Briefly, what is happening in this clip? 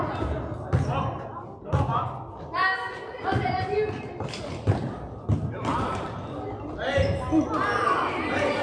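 Basketball bouncing on a gym court during play, a series of short thuds, over many indistinct voices of players and spectators echoing in a large gym.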